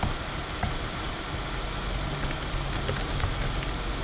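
Computer keyboard keystrokes while code is typed: a few separate clicks, two louder ones in the first second and a small cluster a little past halfway, over steady low background noise.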